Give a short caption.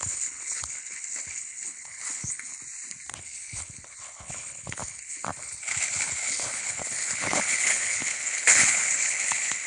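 Rustling and crackling of dry banana leaves and grass as someone moves through a banana plantation, with many short clicks.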